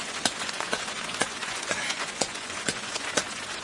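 A wooden stake being pounded into a canal bed by hand to anchor a fish net, sharp knocks about two a second, over the steady rush of flowing floodwater.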